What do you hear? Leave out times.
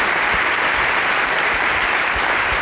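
Audience applause.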